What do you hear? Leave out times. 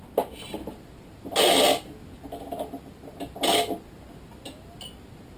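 Badminton racket stringing on a stringing machine.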